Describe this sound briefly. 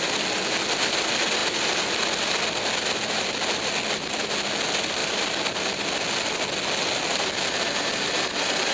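Onboard sound of an open-top race car at speed on track: the engine running hard under a heavy, steady rush of wind over the microphone, its note drifting slowly up and down.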